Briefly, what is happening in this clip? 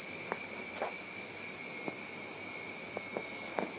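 Dense rainforest insect chorus: a steady, shrill, high-pitched drone of many insects.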